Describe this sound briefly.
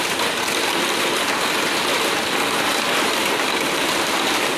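Hard rain pattering steadily on a skylight pane, a dense, unbroken drumming of countless drops on the glazing.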